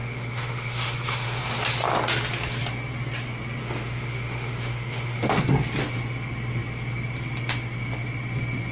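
Paper being handled and slid on a wooden tabletop: a few light knocks and rustles, with the loudest cluster of knocks about halfway through, over a steady low hum and a faint high whine.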